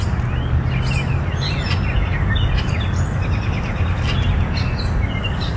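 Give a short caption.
Birds chirping and calling, a red-winged blackbird among them.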